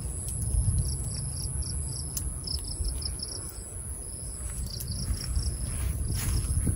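Insects chirping outdoors in short runs of rapid high pulses over a constant high whine, with a steady low rumble underneath.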